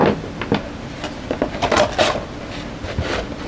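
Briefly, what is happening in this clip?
Unboxing by hand: cardboard box and plastic packaging rustling, with scattered clicks and knocks as the charger, its cables and small parts are handled and set down on the desk.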